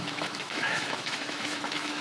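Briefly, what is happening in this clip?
Footfalls of a close pack of runners on a tarmac path, many quick, overlapping strikes with no even beat, over a faint steady hum.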